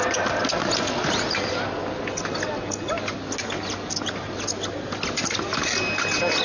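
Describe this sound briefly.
Foil fencers' footwork on the piste: sharp stamps, shoe squeaks and clicks of blades meeting, repeated throughout.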